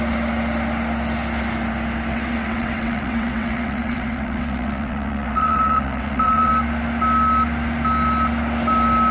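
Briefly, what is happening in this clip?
John Deere compact track loader with a forest mulcher head running with a steady hum.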